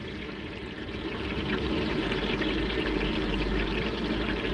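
Steady rushing hiss of the burner under a large aluminium pot of refined oil that is heating up, growing louder about one and a half seconds in.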